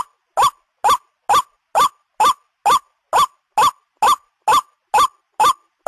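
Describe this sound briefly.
White-breasted waterhen's call, played as a lure.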